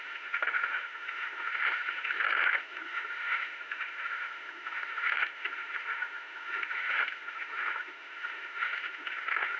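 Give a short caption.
Racing kayak being paddled.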